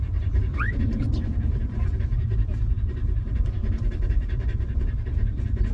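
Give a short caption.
A mother dog panting steadily beside her newborn puppies, over a constant low rumble.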